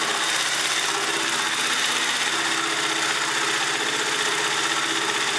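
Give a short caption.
DeWalt DW331K corded jigsaw at its lowest speed setting, running steadily as it cuts through the corner of a countertop.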